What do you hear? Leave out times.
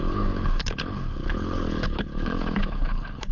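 Dirt bike engine revving up and down through the gears as it is ridden hard along a rough dirt trail.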